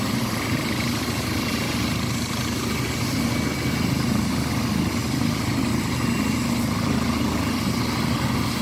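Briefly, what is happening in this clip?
Eurocopter EC135 air ambulance helicopter running on its helipad with its twin turbine engines and rotor turning.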